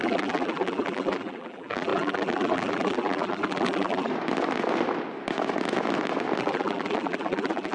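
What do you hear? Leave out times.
Aerial firework shells bursting.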